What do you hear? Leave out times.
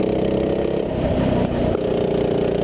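Rental go-kart engine running on the track, heard from on board. Its note slowly rises and falls.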